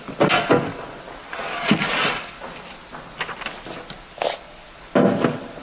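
Knocks and rustling from a Bible and a tablet being handled and set down on a lectern: several short knocks, with a brief papery rustle about one and a half seconds in.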